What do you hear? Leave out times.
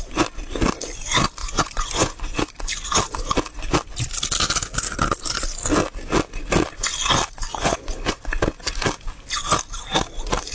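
A person biting and chewing a block of hard ice close to the microphone: continuous loud crunching and crackling.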